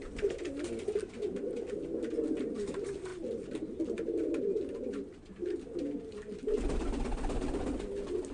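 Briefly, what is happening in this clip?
A flock of pouter pigeons cooing together, a dense overlapping chorus of low coos, with scattered small clicks.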